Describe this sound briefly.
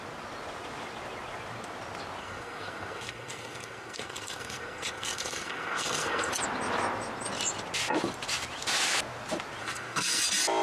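Hand scraper scraping lifted old paint off the band saw's cast-iron frame.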